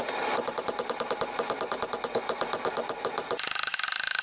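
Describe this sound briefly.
Hammer blows on red-hot tool steel over a steel anvil, coming fast and very evenly with a high ring.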